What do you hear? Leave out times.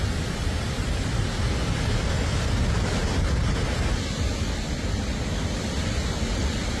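Severe thunderstorm: strong wind and heavy rain making a loud, steady rush of noise.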